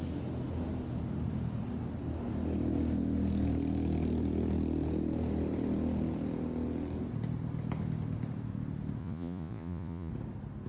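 A motor vehicle's engine passing by, growing louder for a few seconds and then fading away.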